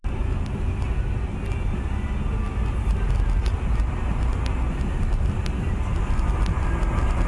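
Car driving: a steady, loud low rumble of engine and road noise with scattered faint ticks, starting abruptly about a third of half a second in.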